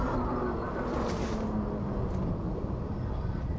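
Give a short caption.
Electric e-bike motor whining while riding, its pitch falling and rising with speed, over a steady rush of wind and road noise.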